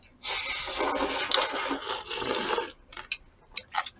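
Loud slurping of jajangmyeon noodles lasting about two and a half seconds, followed by a few light clicks of chopsticks against dishes.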